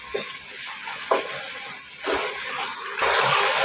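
Onion-tomato masala sizzling in oil in a wok while it is stirred and fried with a wooden spatula, with a couple of light spatula scrapes early on; the sizzle grows louder about two and a half seconds in.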